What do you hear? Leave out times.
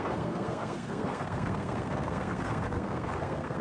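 Wind rushing over the microphone and the running noise of a moving motorcycle on a paved road, a steady rush without a clear engine note.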